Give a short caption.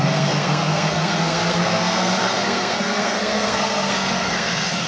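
A field of short-track stock cars lapping an oval.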